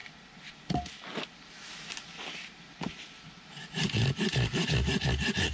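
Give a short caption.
Hand saw cutting through a plum-wood branch with quick back-and-forth strokes, in two spells.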